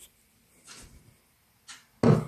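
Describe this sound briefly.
Handling noise of a paperboard ice cream pint with a plastic lid being turned in the hands: light rubbing and rustling.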